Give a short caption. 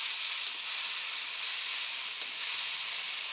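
Ground chili spice paste frying in hot oil in a wok, a steady sizzling hiss as it is stirred with a wooden spatula.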